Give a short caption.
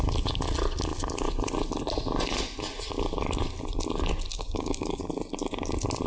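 Kitten purring steadily while licking and chewing raw steak, with many small wet clicks of mouth and tongue on the meat.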